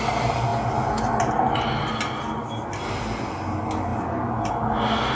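Several faint small clicks over a soft hiss as a Gillette 7 O'Clock Super Stainless double-edge razor blade is snapped in half and handled, readying it for a shavette.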